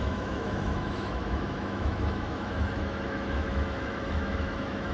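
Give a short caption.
Mikron VCE 750 vertical machining center running a program under coolant spray: a steady machine hum over a low, pulsing rumble.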